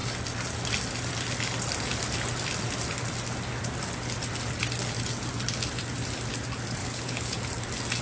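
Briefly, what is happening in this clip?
Moderate rain falling steadily, with many separate drops ticking on nearby surfaces, over a steady low hum.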